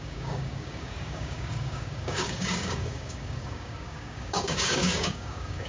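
Metal ladle scraping and clinking against an aluminium cooking pot while boiled chillies are scooped out of the broth: a short run of scrapes about two seconds in, and a louder, longer one about four and a half seconds in.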